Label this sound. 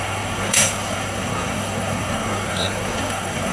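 kitchen utensils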